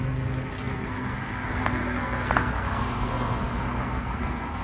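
A steady low engine-like hum under an even rush of wind-like noise.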